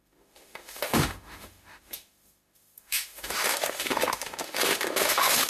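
A clear plastic bag crinkling as it is handled, with a couple of soft knocks first and continuous crinkling from about halfway through.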